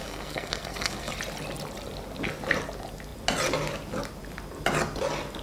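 A metal ladle stirring thick curry in a metal pot while coconut milk is poured in from a bowl: faint scrapes and clinks, with louder sloshing swishes about two and a half, three and a half and five seconds in.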